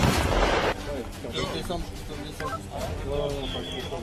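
Gunfire from Kalashnikov-pattern assault rifles: a loud burst lasting under a second at the start, followed by a voice speaking.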